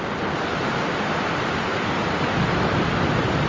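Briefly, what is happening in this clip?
Wind buffeting the microphone over breaking surf on a beach, a steady rushing noise with a heavy low rumble.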